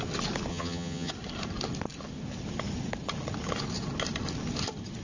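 Pot of food cooking over a gas burner, with irregular crackles and pops over a steady low rumble.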